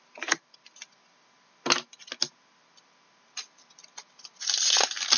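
Hockey card packs being torn open and the cards handled: foil wrappers crinkling and cards clicking and sliding against each other. There are a few separate sharp clicks at first, then a stretch of dense rustling in the last second or so.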